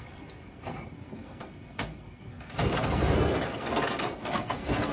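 Cordless reciprocating saw cutting, growing louder about halfway through, with a sharp knock about two seconds in.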